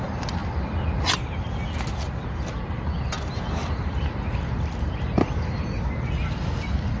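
Canned sweet corn and its liquid tipped from a tin into a plastic bowl of carp bait dough, over a steady low outdoor rumble. A sharp click comes about a second in and a softer knock a little past five seconds.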